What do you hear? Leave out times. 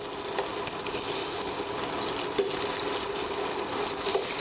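Salmon pieces sizzling steadily in hot oil in a frying pan, with now and then a light tap of metal tongs as the pieces are turned over. A faint steady hum runs underneath.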